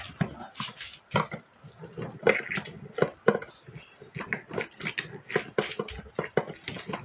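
Orange halves being pressed and twisted on a stainless steel hand juicer: irregular wet squelching and scraping, many short separate sounds.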